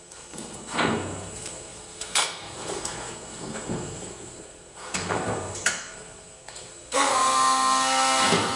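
Knocks, creaks and rattles as someone climbs into a truck's bare cab, then near the end a loud, steady hiss with a buzzing tone in it that lasts about two seconds and cuts off.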